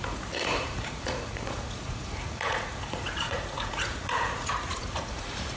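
A Great Dane puppy gnawing on the handle of a hard plastic Jolly Ball, heard as faint, scattered clicks and taps of teeth on plastic. The sharpest click comes a little past the middle.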